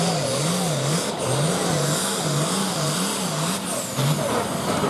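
A hot farm pulling tractor's 466-cubic-inch diesel engine running flat out under load as it drags the weight sled. A low hum wavers up and down nearly twice a second over the engine noise and stops about four seconds in.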